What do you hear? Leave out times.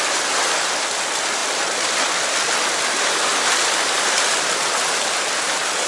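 Fast river current rushing through whitewater rapids: a steady, unbroken hiss of churning water.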